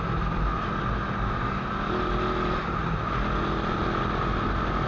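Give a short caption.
Suzuki Raider 150 carburetted single-cylinder engine running while riding in city traffic, over steady low road and wind noise.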